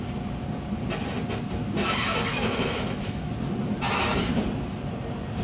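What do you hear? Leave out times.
Toronto subway train (TTC T1 car) heard from inside while running on open track.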